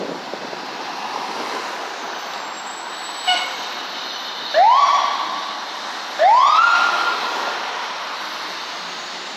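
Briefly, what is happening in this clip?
Fire truck siren on a tractor-drawn aerial ladder truck leaving the station. Street noise first.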